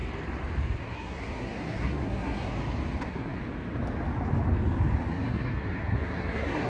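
Wind buffeting the phone's microphone over a steady rush of road traffic. One vehicle swells louder near the end.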